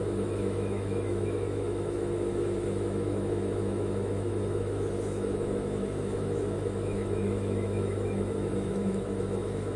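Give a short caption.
Industrial sewing machine running steadily as it stitches binding onto fabric: a constant motor hum under the rapid chatter of the needle.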